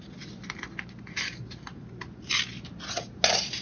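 A picture book's paper page being turned by hand: a few faint, short rustles and swishes of paper.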